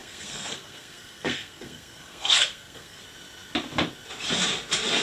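Handling noises as things are moved around a workbench: scattered knocks and scrapes, two sharp knocks about three and a half seconds in, then rustling near the end.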